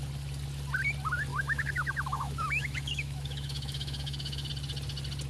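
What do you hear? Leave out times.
Juvenile (spotted, 'trotol') white-rumped shama calling: short clicks and falling whistled slurs.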